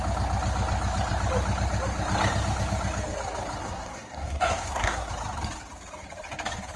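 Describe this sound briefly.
Zetor 7245 tractor's four-cylinder diesel engine running, revving up and settling back in long stretches as it powers the front loader lifting and dumping manure. A few sharp knocks are heard over the engine.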